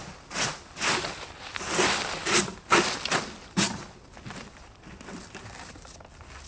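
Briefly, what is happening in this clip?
Dry leaf litter and sticks rustling as they are swept and moved by hand on the woodland floor.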